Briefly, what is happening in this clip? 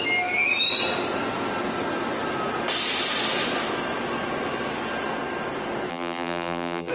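Sounder commuter train's bilevel coaches slowing to a stop, the wheels and brakes squealing in several high tones over a steady rail rumble.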